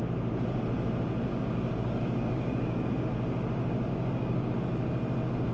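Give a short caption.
Freightliner rollback tow truck's diesel engine idling steadily close by, a constant low drone with a faint steady high whine over it.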